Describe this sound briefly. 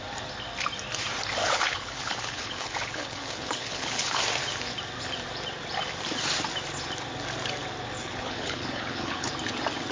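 Hands groping and sloshing in shallow muddy water: scattered drips, squelches and small splashes, with a few louder splashes.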